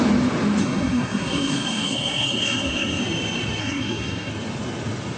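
Randen electric train running in along the track with a steady rumble, its wheels squealing high for a couple of seconds starting about one and a half seconds in.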